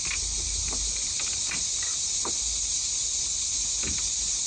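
Steady, high-pitched chorus of summer insects, with a few soft clicks and knocks of rods and tackle being handled on a boat deck.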